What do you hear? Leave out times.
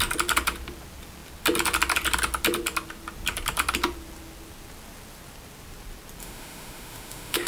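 Typing on a computer keyboard.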